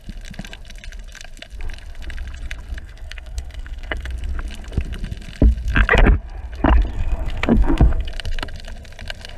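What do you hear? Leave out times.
Underwater ambience picked up through a camera housing: a steady crackle of small clicks over a low rumble.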